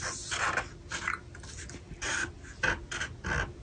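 Sharpie permanent marker drawing on paper in a series of short, faint strokes.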